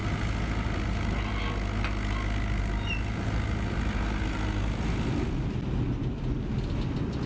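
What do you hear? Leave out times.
Komatsu PC75UU mini excavator's diesel engine running steadily while it digs and moves dirt.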